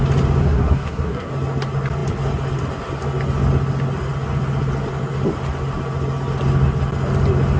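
Fishing boat's engine running steadily, a low even drone, with a few faint clicks over it.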